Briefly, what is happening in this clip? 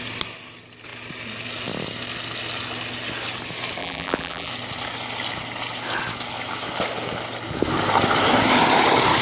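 Lifted Subaru Forester driving slowly over a wet, muddy dirt track, its engine running low and its tyres rolling through mud and puddles.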